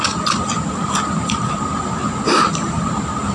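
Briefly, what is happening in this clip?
Crisp fried kerupuk crackers being bitten and chewed close to the microphone.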